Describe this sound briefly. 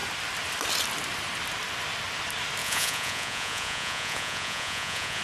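Steady outdoor hiss, with a few brief clinks and crinkles as rice is scooped with a steel spoon out of a foil packet and tipped into a steel pot.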